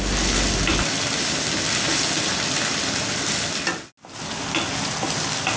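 Ground onion and garlic frying in oil in an iron kadhai: a steady sizzle with a few light spatula clicks. The sound cuts out for a moment about four seconds in.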